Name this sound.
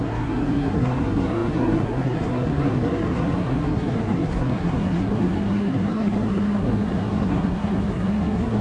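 car engine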